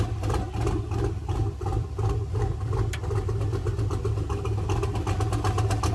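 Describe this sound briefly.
Jeep CJ engine running loudly at idle through a side-exit exhaust, with a rapid, choppy, uneven pulse set off by a "chop button" that makes the idle lope.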